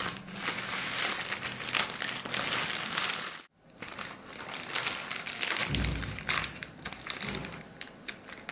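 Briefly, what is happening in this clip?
Plastic courier mailer crinkling and rustling as it is handled and pulled open by hand, in many sharp crackles.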